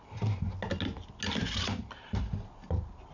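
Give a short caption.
A rifle stock being fitted back onto a lever-action rifle's receiver by hand: scraping and rubbing of the parts, with a string of clicks and knocks against the wooden tabletop.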